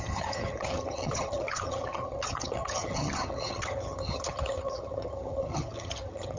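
A bulldog's faint, irregular mouth clicks and smacks, as in chewing.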